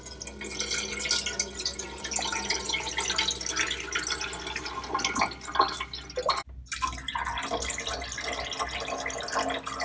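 Chicken broth being poured through cheesecloth into a pot: liquid splashing and trickling in quick spatters and drips, with a brief break about six and a half seconds in.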